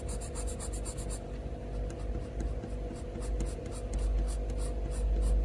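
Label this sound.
coloured pencil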